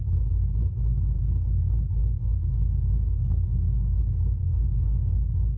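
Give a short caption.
2010 Camaro SS's 6.2-litre V8 running at low speed as the car is manoeuvred at walking pace.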